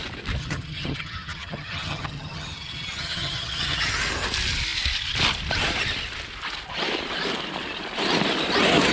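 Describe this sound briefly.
Traxxas X-Maxx RC monster truck's brushless electric motor whining up and down in pitch as it is driven hard, over a steady noise of its tires on loose gravel and dirt.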